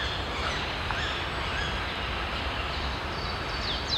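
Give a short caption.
Small birds calling in woodland over a steady low background rumble.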